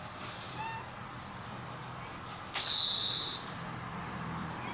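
A cat's short, high, chirping call about a second in. About three seconds in comes a louder, harsh, hissing buzz lasting under a second.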